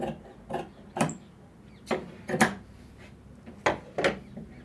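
Large steel tailor's shears snipping through cotton cloth in a run of quick strokes, about two a second, trimming off its printed edge. Later come a few louder knocks on a wooden table.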